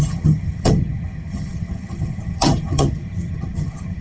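Sharp knocks and clicks from a TV and its metal swivel-arm wall mount being handled and pushed into place: one about a second in, then two quick ones close together near three seconds in, over a low rumble.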